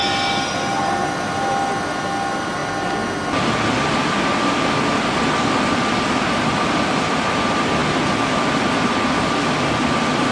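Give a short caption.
Railway passenger coaches rolling slowly past, their wheels squealing on the rails.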